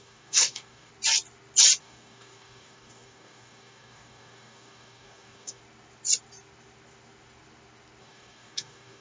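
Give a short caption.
Loose pieces of paper being handled.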